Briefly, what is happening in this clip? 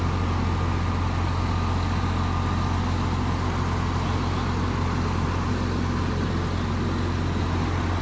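Fire engine's diesel engine running steadily at high idle while pumping water into the charged hose lines connected to it, a constant deep drone with no change in speed.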